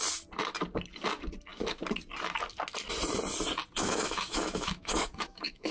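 Close-miked eating of spicy sauced scallops and noodles: wet slurps from the shell and chewing with quick mouth clicks and smacks, with several longer slurps about two and a half and three and a half seconds in.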